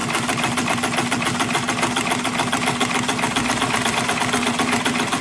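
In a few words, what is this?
sewing machine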